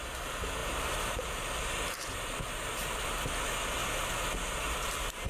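Butane torch lighter hissing steadily as its jet flame lights a cigar, cutting off near the end.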